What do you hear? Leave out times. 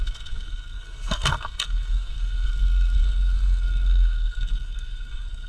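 KTM EXC 450 single-cylinder four-stroke enduro bike's engine running as the bike is ridden.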